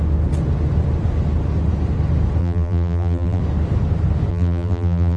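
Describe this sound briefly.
Steady low rumble of a car's engine and tyres on the road, heard from inside the car at highway speed.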